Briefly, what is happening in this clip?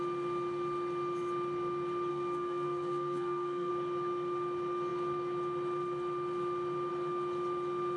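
Airbus A321 cabin noise while taxiing on the ground: the engines at taxi idle make a steady hum with a constant whine that does not change pitch.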